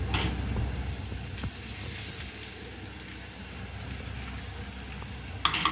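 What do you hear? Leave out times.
Pancake batter sizzling in hot oil in a frying pan on a gas hob.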